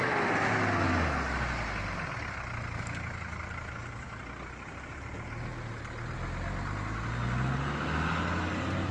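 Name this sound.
SUV engine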